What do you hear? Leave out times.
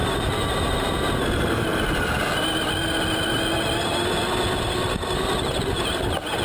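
Traxxas Summit RC truck's electric motor and gearbox whining under throttle while it drives over beach sand, the pitch rising and falling with speed.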